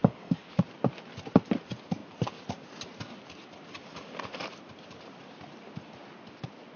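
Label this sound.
horse hooves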